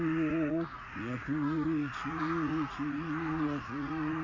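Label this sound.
chanting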